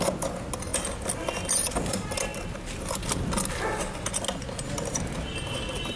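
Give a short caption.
Light, irregular metallic clicks and rattles as a cigarette-lighter socket's threaded metal mounting sleeve is handled and screwed on through a plastic panel by hand.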